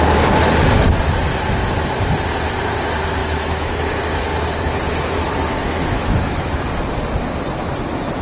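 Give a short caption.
Trains running on the tracks.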